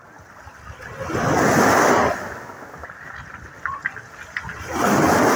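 Small waves washing up a pebble beach, two surges about three and a half seconds apart, each swelling and falling away over about a second, with faint clicks in between.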